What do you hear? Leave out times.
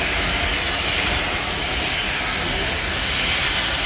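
SNCF 241P 4-8-2 steam locomotive pulling its train slowly away: steam hissing from the open cylinder drain cocks and exhaust beats, over the low rumble of the coaches rolling on the track.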